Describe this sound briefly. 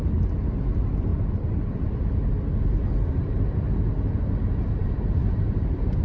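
Steady low rumble of road and engine noise heard from inside a car's cabin while driving at speed.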